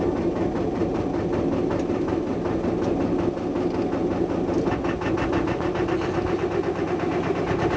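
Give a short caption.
Canal trip boat's inboard engine running steadily under way, a loud continuous rapid knocking with a steady hum.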